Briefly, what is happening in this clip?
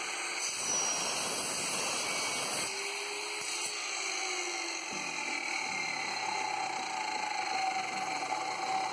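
Cut-off saw with a carbide-tipped blade running and cutting through a 4×4 aluminium box-section profile.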